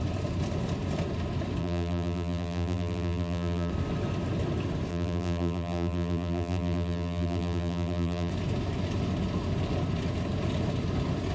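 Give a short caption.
Kubota DC70 combine harvester's diesel engine running steadily as it cuts rice flattened by a storm.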